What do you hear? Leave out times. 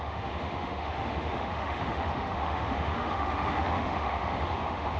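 Express train hauled by an electric locomotive passing at speed close by: a steady loud rumble and rattle of the coaches' wheels on the rails.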